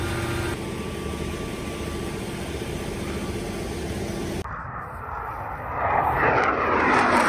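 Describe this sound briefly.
A steady machinery hum with a few constant tones.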